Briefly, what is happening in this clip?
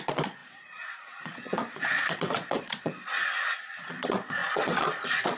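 Plastic sport-stacking cups clacking as they are rapidly stacked up and down into pyramids: a fast, irregular clatter of clicks.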